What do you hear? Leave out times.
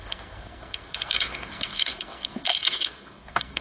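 Wooden Jenga blocks clicking and clacking against each other as the pile is disturbed.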